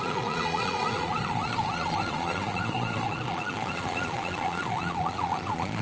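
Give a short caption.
Emergency vehicle siren in a fast yelp.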